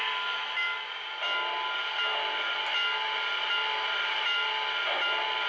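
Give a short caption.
Lionel 675 O-gauge model steam locomotive running on three-rail track: a steady mechanical run with several held tones over a hissing rush.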